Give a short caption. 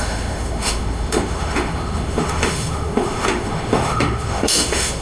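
Steel ladle stirring thick custard in a heavy-bottomed pan, faintly scraping and clinking against the metal.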